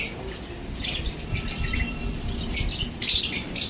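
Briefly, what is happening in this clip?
A flock of African lovebirds in an aviary chirping: short, shrill calls from several birds, scattered at irregular intervals.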